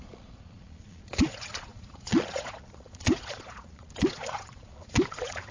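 Wooden catfish kvok struck into the water surface five times, about once a second, each stroke a deep plop with a splash, the call used to draw a catfish up toward the bait.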